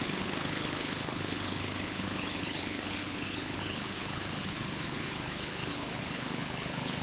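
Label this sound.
ATV mower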